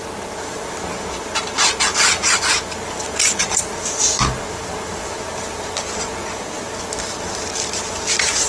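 Glue bottle's applicator tip rubbed over cardstock in short scratchy strokes, then a single knock a little over four seconds in. More short rubbing near the end as the glued cardstock layer is pressed into place.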